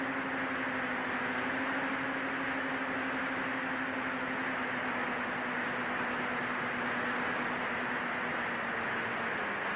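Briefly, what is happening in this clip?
Electric motors and propellers of a HEEWING T2 Cruza VTOL plane in forward flight, heard from its onboard camera: a steady propeller hum under loud rushing air noise.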